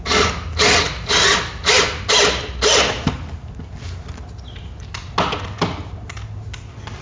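Cordless drill run in about five short bursts, roughly half a second apart, with its bit pressed into a moose skull. A few sharp clicks and knocks follow.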